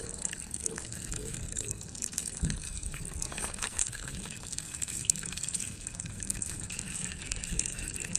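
Shallow muddy paddy-field water trickling and dribbling as a hand scoops snails out at the water's edge, with many small clicks of shells and grit.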